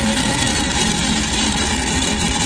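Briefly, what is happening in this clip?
Stick-welding arc of a 5/32-inch E6010 electrode running a bead on steel pipe, burning steady and unbroken.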